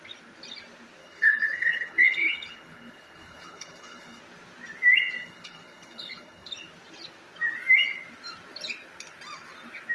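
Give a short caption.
Pet budgerigars and cockatiels calling.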